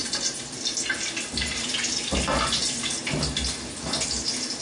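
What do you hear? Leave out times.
Hot oil sizzling steadily in a frying pan.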